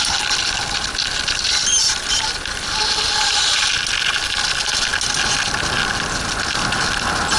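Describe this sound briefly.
Small land yacht rolling over sand-strewn pavement: a steady, faint gritty hiss full of small irregular crackles from its wheels on the grit.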